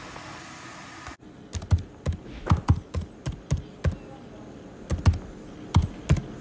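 Steady room hum that cuts off about a second in, followed by irregular clicking taps of keys being typed, a couple each second.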